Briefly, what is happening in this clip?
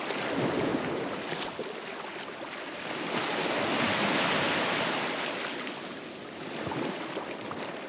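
Surf breaking on a sandy beach.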